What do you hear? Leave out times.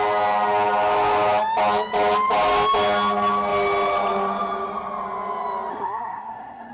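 Fire engine siren wailing, its pitch slowly rising and falling.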